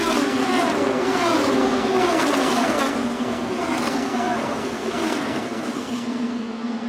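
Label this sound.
race car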